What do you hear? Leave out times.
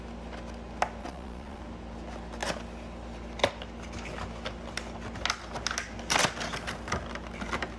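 A Funko POP vinyl figure's cardboard window box and clear plastic insert being opened and handled.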